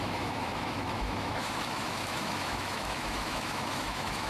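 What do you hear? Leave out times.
Water falling steadily from a fountain, a loud continuous splashing rush like heavy rain.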